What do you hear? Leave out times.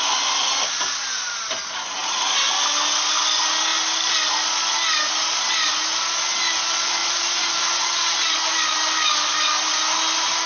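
Corded electric drill running at full speed with its bit in a hole in a wooden block, being wiggled around to widen the hole.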